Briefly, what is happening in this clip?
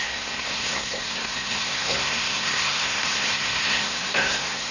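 Shredded cabbage frying in a cast-iron skillet under an aluminum sheet pan used as a lid.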